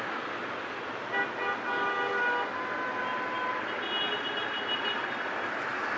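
Road traffic noise at a busy intersection, with several vehicle horns sounding between about one and five seconds in.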